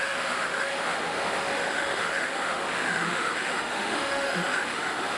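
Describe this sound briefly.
Vacuum cleaner running steadily, with an even rush of suction and a constant motor whine; the nozzle is fitted with a fabric dusting mitt for dusting a fireplace.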